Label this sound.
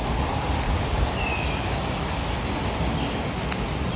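songbird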